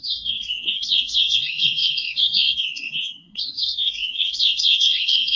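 Songbird singing: two rapid phrases of repeated falling notes, with a short break between them about three seconds in.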